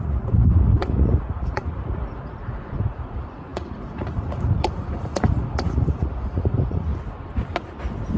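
Field hockey stick striking a ball on artificial turf: sharp single clicks, about eight of them spread unevenly over several seconds, over low uneven thumps and rumble.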